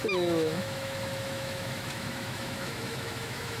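A person's high voice saying a couple of words at the start, then a few seconds of steady outdoor background noise with a faint steady hum that fades out about three seconds in.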